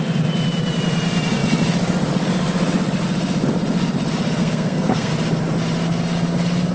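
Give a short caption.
Harley-Davidson touring motorcycle's V-twin engine running steadily at cruising speed, heard from the rider's seat, with scattered clicks on the microphone.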